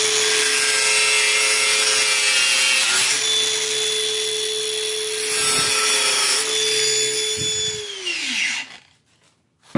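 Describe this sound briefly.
Cordless angle grinder running at steady speed.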